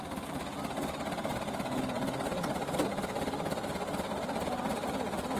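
Truck engine idling steadily, with a single sharp click about three seconds in.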